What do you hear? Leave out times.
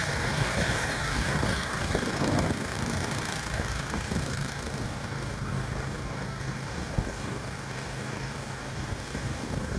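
Two-stage gas snowblower engine running steadily.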